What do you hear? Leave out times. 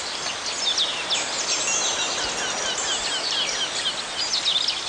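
Wind chimes tinkling: a dense, continuous run of short high ringing notes, with louder clusters now and then.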